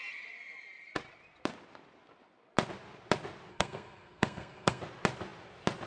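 Daytime fireworks display: a high whistle fades out in the first second, then sharp aerial shell bangs, two a little after a second in and, from near the middle, a steady string of about two bangs a second, each echoing.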